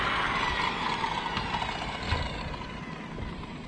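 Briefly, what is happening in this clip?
Bosch circular saw cutting a vent hole through roof shingles and decking.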